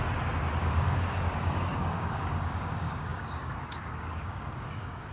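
Outdoor background rumble, steady and slowly fading, with one short high chirp about three and a half seconds in.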